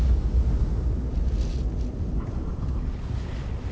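Mountain wind buffeting the microphone: a steady deep rumble with a faint hiss above it.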